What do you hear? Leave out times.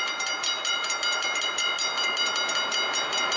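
Level-crossing warning bells start ringing with a fast, even ring as the red lights begin to flash.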